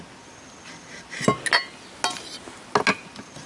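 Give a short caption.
Large knife working bamboo: irregular sharp taps and knocks of the blade on the bamboo.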